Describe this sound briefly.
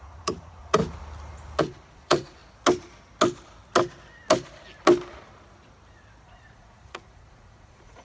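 Hammer driving a nail into a reclaimed-wood shed frame.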